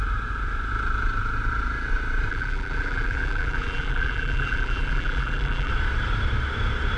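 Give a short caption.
Honda CRF250L's single-cylinder four-stroke engine running steadily at cruising speed, over a constant low rumble of wind on the microphone.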